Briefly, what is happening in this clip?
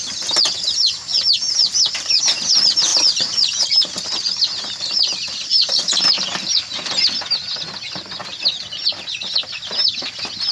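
A flock of month-old Arabian chicks peeping continuously.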